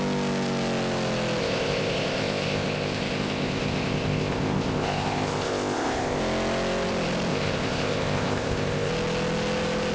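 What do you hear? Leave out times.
Aprilia RSV4's V4 engine at speed on track, heard from an onboard camera over steady wind rush. The revs climb and fall with the riding.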